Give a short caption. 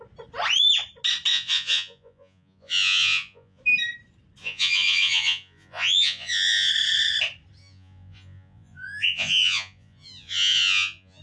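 Newborn kitten crying: a run of shrill, high mews, some starting with a rising squeal and breaking into rapid pulses.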